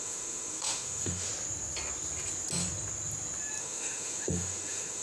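A wooden rolling pin and dough knocking and thudding on a marble slab while dough is rolled out thin: four sharp knocks in about four seconds. A steady high-pitched whine runs underneath.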